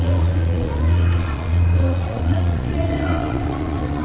Standing outside the station, Wall next to the station, Came the voice from the station hall, Above the sound of the train arrival and departure, There is the sound of distant Markets Activities, Binaural recordings, Sony PCM D50 + Soundman OKM II
Taipei City, Taiwan, November 2013